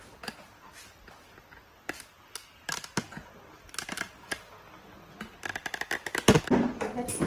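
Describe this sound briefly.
Scattered clinks and taps of ceramic plates, a soup bowl and metal spoons on a tabletop as the bowl is set down and serving begins.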